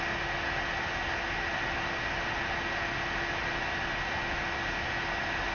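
AMD Radeon R9 290X reference blower-style cooler fan running steadily at 50% fan speed: a loud, even rush of air with a faint steady low hum and a thin high tone in it.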